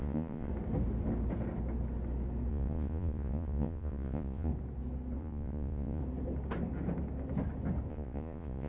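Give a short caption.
Inside a JR West 103-series electric commuter train pulling away and gathering speed.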